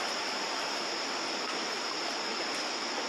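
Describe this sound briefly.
Steady forest ambience: a continuous high insect drone over a constant hiss, with a few faint brief sounds scattered through it.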